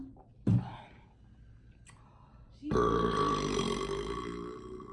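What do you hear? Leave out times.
A woman burps loudly after drinking ginger ale.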